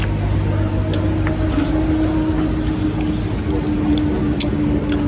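A motor vehicle's engine running steadily, a low hum with a pitched drone that grows stronger about one and a half seconds in and stops abruptly at the end. A few faint clicks lie over it.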